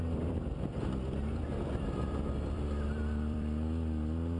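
Polaris RZR side-by-side engine running under way, uneven at first as the throttle changes, then settling to a steady note that rises slightly in pitch near the end.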